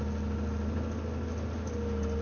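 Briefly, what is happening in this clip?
Diesel engine of an SK200 hydraulic excavator running steadily, heard from inside the cab, with a steady whine over the low hum as the upper structure swings with a loaded bucket.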